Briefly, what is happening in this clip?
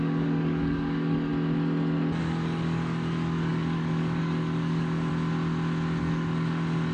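Oliver 1950 tractor's Detroit Diesel two-stroke engine running steadily under load at a constant working speed.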